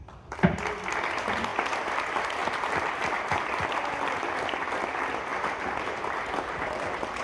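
Audience applauding. It starts suddenly about half a second in and continues steadily.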